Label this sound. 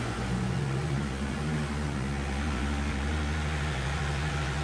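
car engine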